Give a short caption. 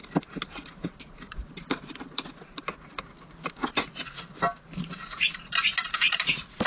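Scattered small clicks, taps and scrapes of hand disassembly: a small hex driver turning out screws and the parts of a laser engraver's control-board housing being handled and set down, with a few short stretches of scratchy rubbing.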